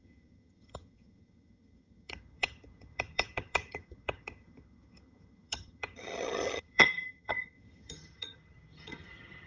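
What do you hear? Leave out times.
Wooden spoon stirring sauce in a small glass bowl, with a run of light clicks and taps against the glass.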